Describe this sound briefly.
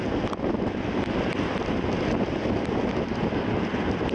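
A car driving at a steady pace: a constant rush of tyre and wind noise.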